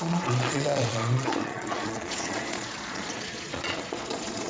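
Kitchen tap running into a sink while something is washed under it, with a couple of sharp clatters, one about one and a half seconds in and another near four seconds.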